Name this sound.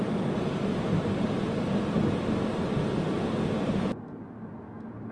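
wind, car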